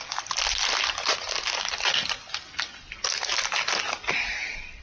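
Toy packaging being handled and pulled open: rustling with many quick little cracks in two spells, fading out after about four seconds.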